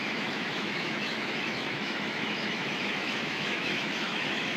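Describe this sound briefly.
A huge flock of birds chirping all at once, a dense, continuous chatter of countless overlapping calls that holds steady throughout.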